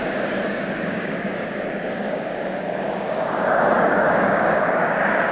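Ocean surf washing in a steady rush, with a wave swelling louder about three and a half seconds in and then easing off.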